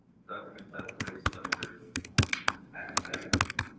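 Computer keyboard typing: a quick, irregular run of keystrokes starting about a second in, entering a line of code.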